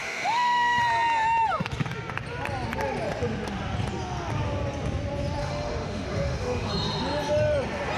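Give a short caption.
Basketball shoes squeaking on a hardwood gym floor: many short rising-and-falling squeaks in quick succession, thickest in the first two thirds. Under them are the thuds of a dribbled basketball and running footsteps.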